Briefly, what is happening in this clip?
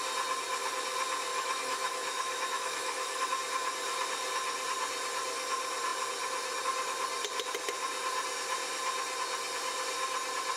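KitchenAid stand mixer running steadily, its flat beater creaming softened butter and sugar in a stainless steel bowl: an even electric motor whine with one strong high tone.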